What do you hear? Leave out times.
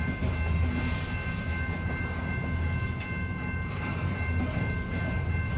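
Freight train cars (boxcars and covered hoppers) rolling past: a steady low rumble of steel wheels on rail with clicking over the rail joints, and a thin steady high ringing tone over it.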